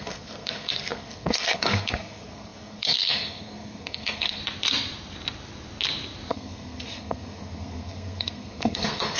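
Small plastic toy figures being handled and set down, tapping and clattering on a table and on plastic toy bath furniture. The taps are scattered and irregular, with a few louder clusters of knocks.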